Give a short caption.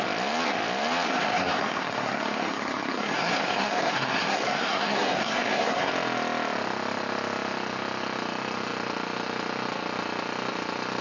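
Toyan FS-L200 inline two-cylinder four-stroke glow model engine running, its revs blipped up and down several times.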